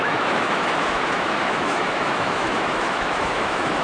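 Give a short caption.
Steady wash of surf on a beach.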